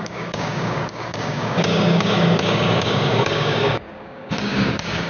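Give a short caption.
A hammer striking a steel punch held on a rivet head of a rusty padlock clamped in a vise, to drive the rivets out.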